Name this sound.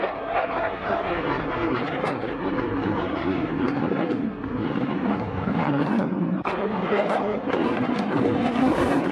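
jet engine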